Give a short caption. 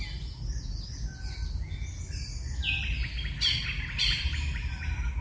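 Birds chirping: runs of short, high, falling notes repeated many times.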